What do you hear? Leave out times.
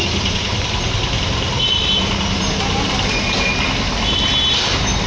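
Outdoor background noise: a steady low rumble, with a few faint short high calls and two brief sharp knocks.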